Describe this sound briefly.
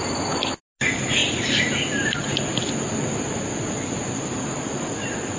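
Outdoor ambience: a steady high insect drone with a few short bird chirps.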